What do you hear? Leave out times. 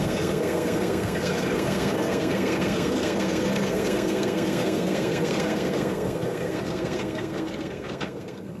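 A 7½-inch gauge ride-on locomotive running steadily along snowy track, pushing a Russell snowplow.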